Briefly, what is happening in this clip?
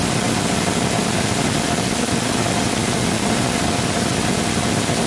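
A full-scale 3D-printed Rotating Detonation Rocket Engine combustor firing steadily: a loud, constant rush of noise with a steady mid-pitched tone held within it.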